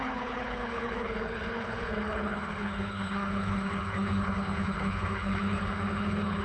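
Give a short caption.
DJI Phantom 1 quadcopter's electric motors and propellers whining in flight, loud and close from the camera mounted on the airframe.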